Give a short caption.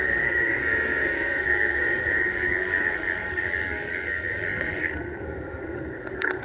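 Wind rushing over the microphone and tyre noise from a bicycle rolling along a tarmac road, with scattered sharp clicks and knocks from the bike over the road surface.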